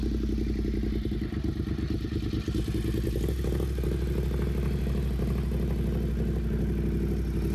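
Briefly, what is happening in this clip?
Ducati Monster 1200S's 1198 cc L-twin engine running at a steady idle through an SC Project slip-on exhaust.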